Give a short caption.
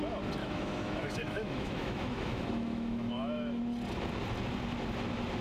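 The BMW 525i E34's 2.5-litre M50B25TU inline-six engine, heard from inside the cabin, pulling hard on track.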